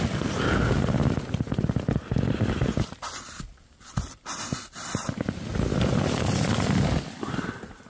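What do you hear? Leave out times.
Rustling and crinkling of tent and sleeping-bag fabric being handled and moved against, full of small crackles, in two spells with a quieter gap between.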